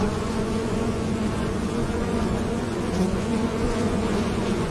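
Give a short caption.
Many honeybees buzzing steadily at a hive entrance as they fly in and out, a continuous, even hum.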